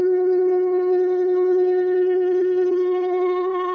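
A conch shell (shankha) blown in one long, loud, steady note at a single pitch.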